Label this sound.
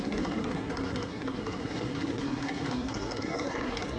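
diesel locomotive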